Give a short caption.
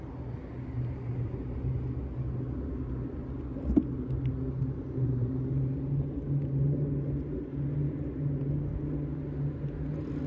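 Road traffic from a queue of slow-moving cars close by, with a steady low hum and rushing noise under it.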